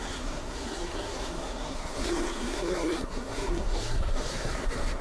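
Scraper drawn over a wooden radio cabinet top, scraping off old finish softened by paint stripper; quiet, rough scraping.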